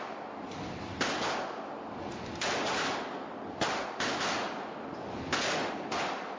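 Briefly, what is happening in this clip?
Gunshots echoing in an indoor shooting range, a .44 Magnum revolver among them: about two dozen sharp reports at irregular intervals, some in quick pairs, each ringing briefly off the walls. A steady low hum lies beneath.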